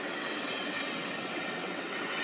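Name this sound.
steam train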